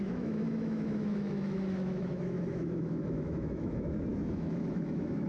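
Track motorcycle engine heard from an onboard camera, with loud wind rush. The engine note falls slowly as the bike slows and leans into a corner.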